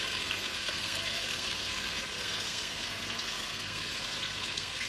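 Onions frying in hot oil in a pot: a steady sizzle with scattered small crackles.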